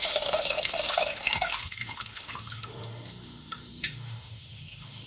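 Tamarind water poured into a clay pot of tempered spices and tomato, splashing and dying away over about two seconds. A single light click follows about four seconds in.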